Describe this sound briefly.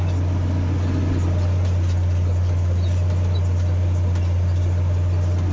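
Massey Ferguson 8210 tractor engine running at a steady pitch under load while pulling a disc harrow through a field, a constant low drone.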